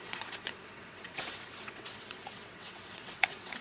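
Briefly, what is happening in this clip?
Hand rummaging through a container of grooming tools in search of nail clippers: scattered small clicks and rustles of objects being moved.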